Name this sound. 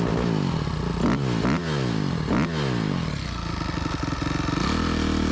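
dirt bike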